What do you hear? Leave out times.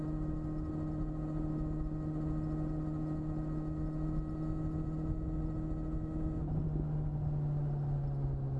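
BMW S1000RR's inline-four engine through an Akrapovic exhaust, heard from the rider's seat.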